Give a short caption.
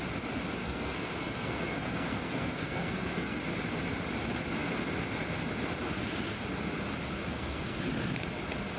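Daelim Daystar 125cc motorcycle cruising at a steady speed, its engine running under wind rushing over the microphone.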